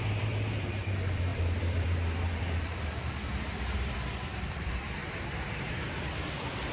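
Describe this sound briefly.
Road traffic on a wet, slushy city street.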